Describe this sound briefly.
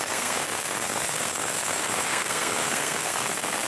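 Compressed air hissing steadily out of a Simex Jungle Trekker mud-terrain tyre through a valve-stem deflator with a pressure gauge, letting the tyre down for better grip on snow.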